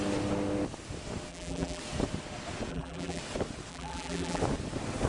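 Steel mill machinery noise. A steady, multi-tone machine hum cuts off about half a second in, giving way to a loud rumble full of irregular clanks and knocks.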